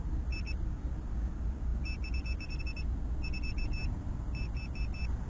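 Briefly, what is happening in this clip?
Handheld metal-detecting pinpointer beeping in short rapid bursts of high beeps, on and off, as it signals metal close to its tip in the dug hole.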